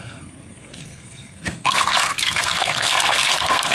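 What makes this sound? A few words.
water splashing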